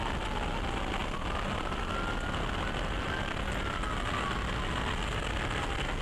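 Fire brigade rescue truck's wail siren, slowly rising and falling about once every five seconds, heard from inside the cab over loud engine and road noise as the truck drives.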